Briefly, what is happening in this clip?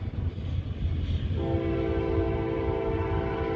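Norfolk Southern AC44C6M locomotive's multi-note air horn blowing the grade-crossing signal, long, long, short, long, over the low rumble of the approaching train, which grows louder.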